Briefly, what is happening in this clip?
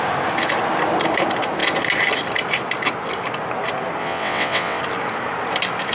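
Irregular light metallic clicks and clinks of a bolt and spacer knocking against a stainless steel exhaust bracket as they are worked into place by hand.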